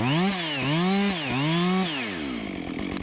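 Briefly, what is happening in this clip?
Two-stroke chainsaw revving in repeated bursts.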